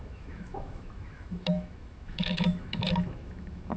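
A series of short, sharp clicks: one a little under two seconds in, a quick cluster of them about halfway through, and a couple more near the end.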